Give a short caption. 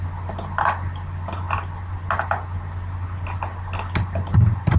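Computer keyboard keystrokes.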